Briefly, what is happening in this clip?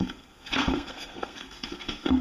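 Clear plastic packaging crinkling and knocking as a toy is handled and lifted out of it, in a series of short, irregular rustles and clicks.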